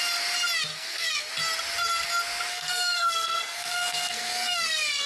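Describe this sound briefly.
Hand-held electric die grinders with carving burrs cleaning up the edges of carved sign letters: a high steady whine that dips in pitch again and again as the burr bites into the wood and picks back up when it is eased off.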